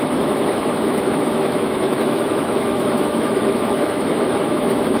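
Steady engine and road noise inside a truck's cab cruising at highway speed.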